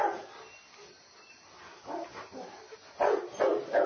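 A dog barking: one loud bark right at the start, two softer ones a little after the middle, and a quick run of three barks near the end.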